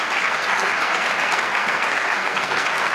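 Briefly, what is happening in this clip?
Audience applause: a few scattered claps.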